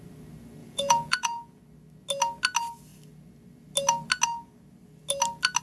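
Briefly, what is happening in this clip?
Samsung Gear S3 smartwatch's timer alarm sounding as the countdown runs out.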